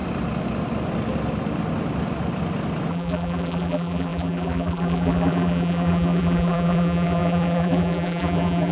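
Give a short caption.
Road traffic on a city street: trucks and cars running past in a steady rush.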